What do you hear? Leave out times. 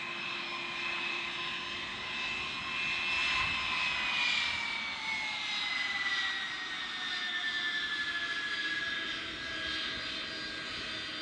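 Turbofan engines of a Boeing KC-46A Pegasus tanker running as it taxis, a whine over a steady rush.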